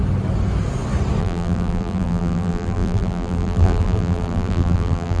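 Steady low roar of the Niagara River's American Rapids rushing toward the American Falls, with a low steady hum under it.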